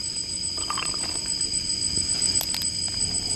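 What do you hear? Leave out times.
Knife chopping sausage on a wooden cutting board in rapid taps. After a short pause, a stone pestle knocks and grinds chillies, shallots and garlic in a stone mortar. A steady high-pitched whine sits under both.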